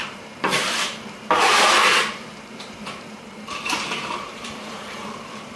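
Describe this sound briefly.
Plastering trowel scraping across wet plaster on a wall and across the hawk board, in a string of separate rasping strokes.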